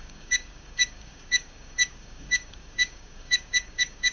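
AKASO EK7000 action camera's self-timer beeping through its photo countdown: short high beeps about two a second, quickening to about four a second near the end as the shot comes due. A button click at the very start.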